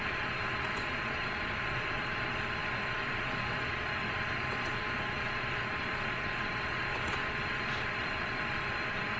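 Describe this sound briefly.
Steady background hum and hiss with several fixed tones, and a few faint clicks now and then.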